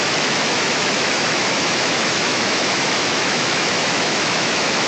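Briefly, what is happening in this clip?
Angle grinder with a 9-inch disc cutting through a house brick, heard through a webcam microphone as a steady, unchanging hiss-like rush with no clear whine.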